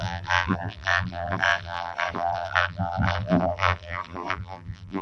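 A dog making quick, short excited barks at a snake burrow it has found, about three a second.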